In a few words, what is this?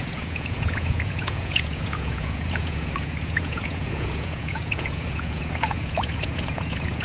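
fish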